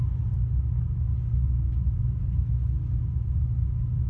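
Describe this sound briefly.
Kintetsu 23000 series Ise-Shima Liner express train running along a station platform with a loud rumble.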